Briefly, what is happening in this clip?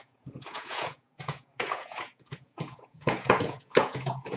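Cardboard box of hockey card packs being torn open by hand and its wrapped packs pulled out: a run of irregular tearing, crinkling and rustling noises with short pauses between them.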